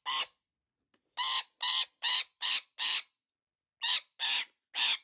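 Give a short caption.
Rainbow lorikeet screeching harshly while it is held and syringe-fed: three runs of about five short, quick screeches each, with brief pauses between the runs.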